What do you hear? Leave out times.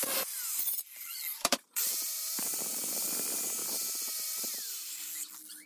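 An angle grinder with a cutoff wheel cutting through a steel part in a vise.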